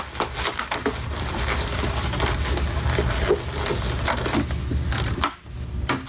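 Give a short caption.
Inflated latex balloons being twisted and tied by hand, rubbing together in an irregular run of squeaky creaks and crackles.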